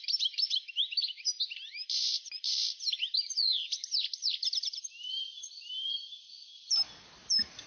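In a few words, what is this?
songbird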